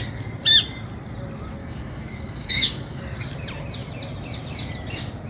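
Rose-ringed parakeets (green parrots) squawking: three loud, harsh calls, two close together at the start and one a little before the middle, over a run of fainter, high chirping calls.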